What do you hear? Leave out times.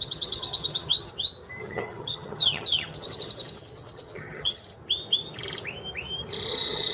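Belgian canary singing: long phrases of fast, high trills and rolled repeated notes, broken by short pauses.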